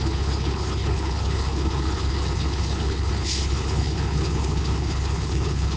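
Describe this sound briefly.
Pakistan Railways ZCU-30 diesel-electric locomotive idling at a standstill: a loud, steady, deep engine hum.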